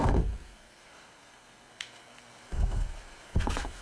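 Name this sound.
handling noise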